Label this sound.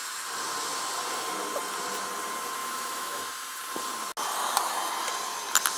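forging hammer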